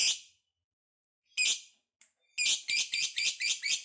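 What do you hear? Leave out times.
Lovebird calling: a string of separate sharp, high chirps.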